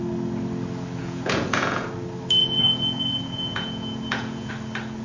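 Grand piano notes ringing on and slowly fading, then a sharp clink about two and a half seconds in that rings briefly with a high, bell-like tone, followed by a few light clicks and knocks as things are handled at the piano.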